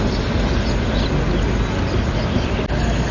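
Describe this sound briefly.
Outdoor ambience: a steady high insect hum over a low noise floor, with a few faint clicks.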